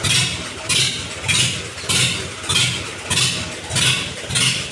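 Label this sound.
tractor engine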